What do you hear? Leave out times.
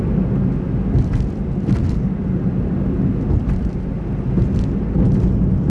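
Car driving at a steady speed, heard from inside: a steady low rumble of road and engine noise, with a few faint ticks now and then.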